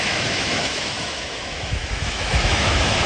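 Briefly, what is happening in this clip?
Sea waves washing onto the beach, a steady rushing that swells and eases.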